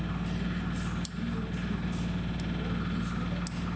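Yamaha R1Z250's two-stroke parallel-twin engine idling steadily on its freshly rebuilt top end, with a couple of light clicks about one and three and a half seconds in.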